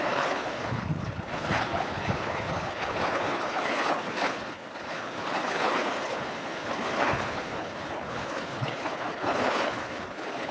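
Large plastic tarp rustling and flapping in gusts of wind as it is pulled across a camper's roof, swelling and easing every second or two, with wind buffeting the microphone.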